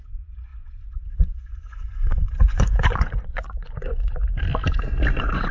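Muffled rumbling and gurgling of river current heard underwater, with scattered knocks. Near the end a fast, even pulsing sets in.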